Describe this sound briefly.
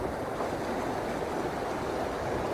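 River water rushing over and between rocks in a fast riffle: a steady, unbroken rush.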